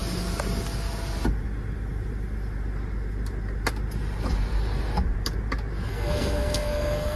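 Electric panoramic sunroof motor of a 2023 Changan Ruicheng PLUS whining steadily as the glass panel slides, stopping about a second in. A few clicks from the overhead console switch follow, and the motor starts again about five and a half seconds in with a whine that rises slightly in pitch.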